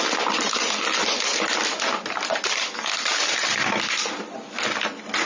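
Plastic blister packaging of a toy car set being pulled and torn open by hand: a dense run of crackles and snaps, briefly quieter about two-thirds through.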